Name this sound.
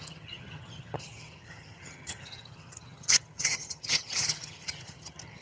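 leaves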